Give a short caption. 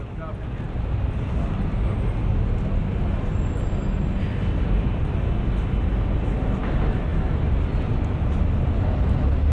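Busy city street ambience.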